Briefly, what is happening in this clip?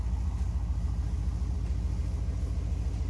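Light bush plane's piston engine and propeller running loudly as the plane passes low over the ground.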